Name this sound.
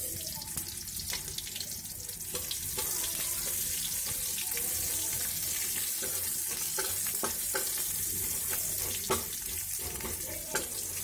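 frying onion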